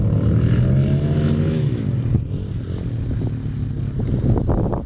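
Dirt bike engine running hard, its pitch dropping as it eases off about two seconds in, then running more quietly. Wind buffets the microphone near the end.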